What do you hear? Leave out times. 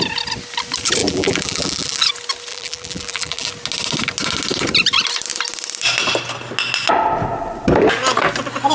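Lumber and tools being handled: a run of knocks, scrapes and squeaks.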